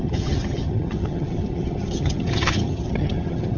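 Thin Bible paper rustling as a hand smooths and turns the pages, in a string of short dry swishes.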